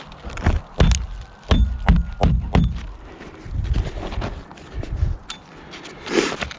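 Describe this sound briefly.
Roofing hatchet driving roofing nails through asphalt shingles.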